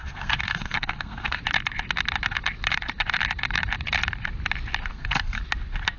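Skateboard wheels rolling over a concrete skatepark: a steady rumble with many quick clicks and clacks as the board crosses cracks and grit.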